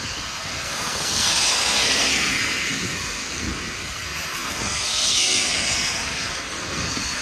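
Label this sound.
vehicle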